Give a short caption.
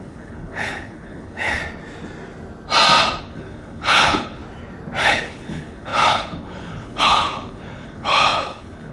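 A man panting heavily, winded from exertion.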